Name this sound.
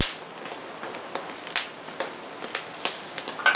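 tongs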